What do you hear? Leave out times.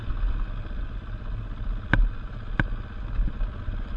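KTM 450 EXC's single-cylinder four-stroke engine running at low speed on a slow mountain trail.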